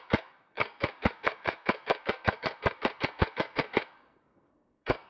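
Airsoft gun firing a fast, even stream of shots, about six a second. The stream breaks briefly just after the start, stops about four seconds in, and two more single shots follow near the end.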